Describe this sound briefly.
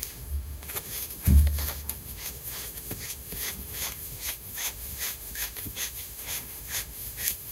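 Steel left-hand 10 TPI acme thread being screwed by hand into its mating internal thread: a run of faint scratchy ticks of metal threads turning.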